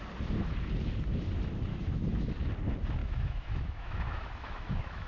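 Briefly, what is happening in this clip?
Wind buffeting a GoPro's microphone while skiing downhill, a steady low rumble, with the hiss of skis sliding over groomed snow.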